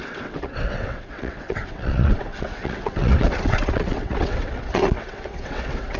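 Mountain bike riding down a rocky, muddy trail: tyres rumbling over stones and ruts while the bike rattles and knocks, with a sharp knock about four and a half seconds in.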